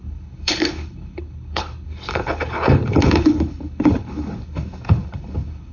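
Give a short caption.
Ground coffee being scooped out of a metal coffee can into a drip coffee maker's filter basket: scrapes and taps of the scoop against the tin and a clatter of handling knocks.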